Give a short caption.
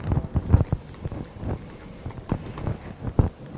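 Typing on a laptop keyboard: light, irregular key clicks as commands are entered in a terminal.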